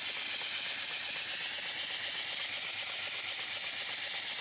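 Antique-style reproduction steam engine (2.75-inch bore, 3-inch stroke) running steadily with a constant hiss, driving an alternator by V-belt to charge a 12-volt battery.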